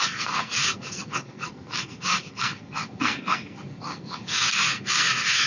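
Sakura Pigma Micron fineliner pen scratching across watercolour paper in a run of short strokes, with two longer strokes near the end.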